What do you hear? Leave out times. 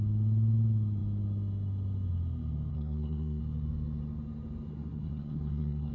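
2009 Lexus IS250's 2.5-litre V6 with its resonator and mufflers deleted, droning loudly at a steady cruise, heard from inside the cabin.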